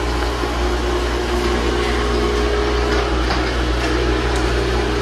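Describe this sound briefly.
Electric hoist motor of a homemade attic lift lowering the basket, running with a steady hum.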